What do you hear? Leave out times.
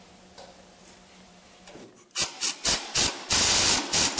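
Pneumatic impact wrench driving a lawn mower's blade bolt into the crankshaft.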